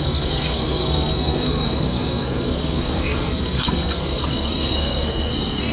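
Steady chorus of night insects, several high-pitched trills at different pitches at once, with one sharp click about three and a half seconds in.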